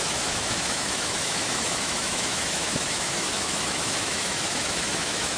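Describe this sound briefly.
Waterfall cascading over rock into a pool, a steady, even rush of water.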